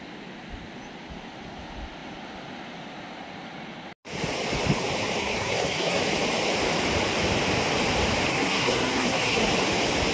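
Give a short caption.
Fast-flowing floodwater rushing in a steady, loud wash, with wind gusting on the microphone.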